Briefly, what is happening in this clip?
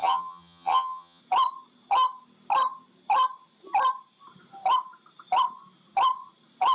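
White-breasted waterhen calling.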